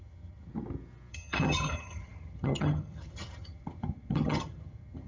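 A small-block Chevy cylinder head being turned over on a metal head stand: several loud clunks and knocks, the first with a brief metallic ring, plus lighter taps in between.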